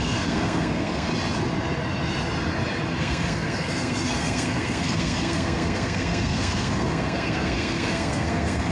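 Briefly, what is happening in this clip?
Intermodal freight cars of a Florida East Coast Railway train rolling steadily past: a continuous rumble of steel wheels on rail, broken by repeated wheel clicks.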